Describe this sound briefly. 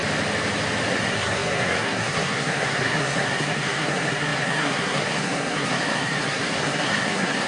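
Large Caterpillar diesel generator set's engine running steadily, a deep, even drone.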